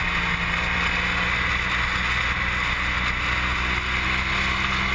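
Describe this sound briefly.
Sport motorcycle engine running hard on a race track, heard from the bike under heavy wind rush. The engine pitch falls into each of two corners and climbs again on the way out.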